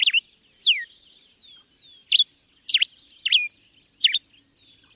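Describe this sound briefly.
Common diuca finch (Diuca diuca) singing.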